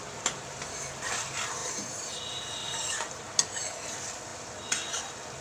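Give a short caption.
A spoon stirring and scraping through boiling sugar syrup (chashni) in a non-stick kadhai, with a short squeak and a handful of sharp clicks as it knocks against the pan. Under it runs the steady bubbling hiss of the syrup.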